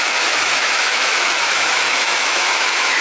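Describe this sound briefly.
Steady rush of a waterfall pouring into a shallow plunge pool, an even hiss with no breaks.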